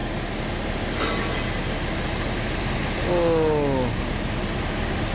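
Steady noise of rain and street traffic, with a short call falling in pitch about three seconds in.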